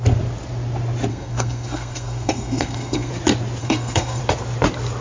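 Footsteps of someone running on hard ground, about two and a half a second, over a low steady hum.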